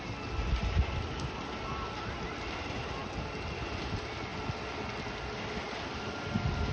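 Wind buffeting the microphone in two strong gusts, about half a second in and again near the end, over a steady rush of wind.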